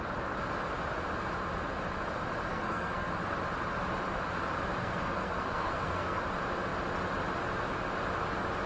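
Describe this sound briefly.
Steady road and tyre noise with engine hum inside a moving car's cabin, with a faint steady whine.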